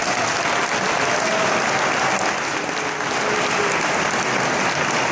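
Wedding guests applauding, a dense, steady clapping.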